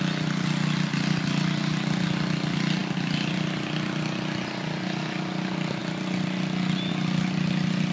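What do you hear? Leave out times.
Steady low hum of outdoor background noise.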